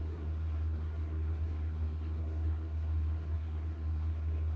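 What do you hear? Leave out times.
A steady low mechanical hum that holds without a break, its weight in a deep rumble with faint steady tones above it.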